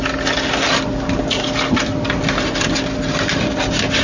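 Small plastic bag crinkling and strands of glass beads clicking as they are packed back into it: scattered small rustles and ticks over a steady low hum.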